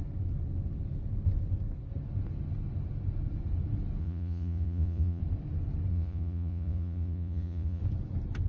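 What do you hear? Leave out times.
Steady low road and engine rumble inside the cab of a 2024 GMC Duramax diesel pickup cruising on a wet road, with a few faint clicks.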